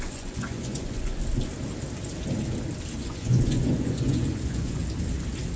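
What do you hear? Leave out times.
Heavy rain falling steadily, with thunder rumbling low.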